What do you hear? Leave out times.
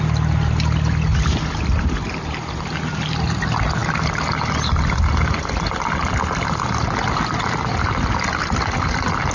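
Water trickling steadily, with a few light knocks.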